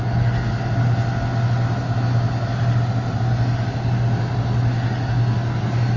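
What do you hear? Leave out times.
A steady low hum with a faint hiss beneath it, even and unchanging.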